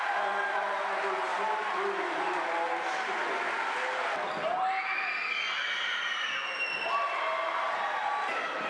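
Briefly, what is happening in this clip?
Live basketball game sound in a crowded gym: a steady din of crowd voices and shouts, with a basketball bouncing on the hardwood floor.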